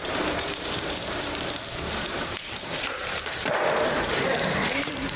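Skateboard wheels rolling on concrete, with one sharp clack of the board against the ground about three and a half seconds in.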